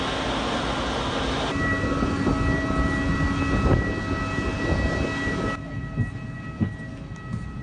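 Steady, even whine of a parked jet airliner on the apron, several high tones held over a low rumble. It follows a steady ambient noise and gives way about six seconds in to the quieter hush of the aircraft cabin, with a few small clicks.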